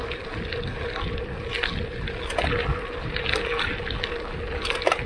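Gravel bike's tyres rolling fast over a dirt road, a steady rushing rumble broken by scattered crackles and rattles from the bike. Wind buffets the action camera's microphone, and a faint steady hum sits underneath.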